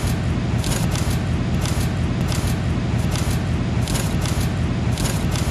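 Steel-tined mulch fork scraping and dragging through shredded-bark mulch, pulling it back off a bed edge in a series of faint, scratchy strokes.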